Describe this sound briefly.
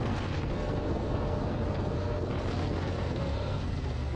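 ATV engine running steadily as the quad rides along, its note shifting slightly with the throttle, with wind on the microphone.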